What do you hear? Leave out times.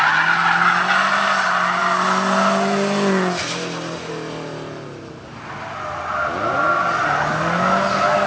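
A rally car being drifted on tarmac: the engine revs up and down again and again as it slides, with tyres squealing and skidding.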